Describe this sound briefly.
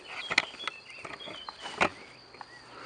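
Footsteps on a dirt path with the rustle of a plastic rubbish bag carried by its tie handles, and scattered small knocks.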